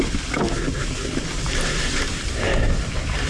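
Mountain bike on Hunt Enduro Wide 27.5-inch wheels rolling over a dirt trail: a steady low tyre rumble with wind on the mic, and sharp knocks and rattles from the bike over bumps, one near the start and another about half a second in.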